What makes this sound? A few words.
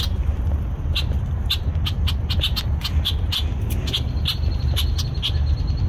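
red-winged blackbird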